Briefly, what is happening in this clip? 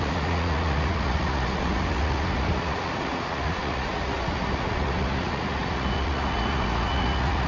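Class 165 diesel multiple unit drawing slowly into the platform, its diesel engines giving a steady low hum.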